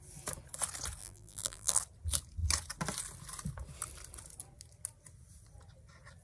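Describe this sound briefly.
Hands poking, squeezing and stretching slime, giving many irregular sticky clicks and small crackling pops.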